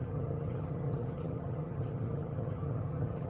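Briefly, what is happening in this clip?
Steady low mechanical hum.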